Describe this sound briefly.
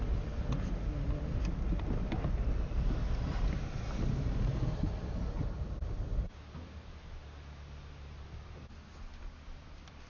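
Water running steadily across a washed-out asphalt road.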